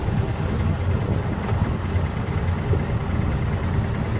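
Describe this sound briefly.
Livestock truck's diesel engine idling, a steady low rumble.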